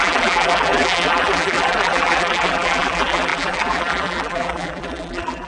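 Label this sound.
audience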